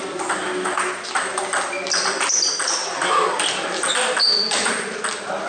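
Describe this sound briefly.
Table tennis ball clicking off rubber paddles and bouncing on the table, hit after hit in quick back-and-forth rallies.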